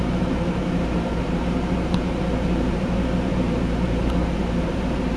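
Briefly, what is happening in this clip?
Home Decorators Collection Windward 52-inch ceiling fan running steadily: a constant whir of motor and blades with a hum.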